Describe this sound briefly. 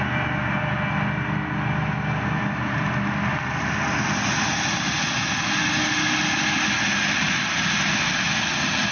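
Heavy diesel farm machinery running steadily.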